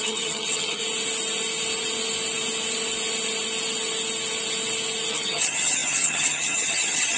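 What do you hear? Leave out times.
Metal lathe cutting a large bronze-coloured bushing with a carbide insert: the steady whine of the machine under the hiss of the cut, with chips coming off.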